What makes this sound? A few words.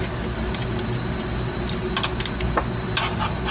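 ratchet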